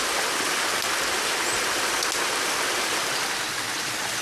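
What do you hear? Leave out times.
Steady rushing of a forest stream.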